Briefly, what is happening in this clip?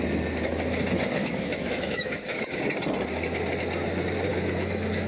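Komatsu crawler bulldozer working: its diesel engine runs steadily under load over the clanking of its steel tracks.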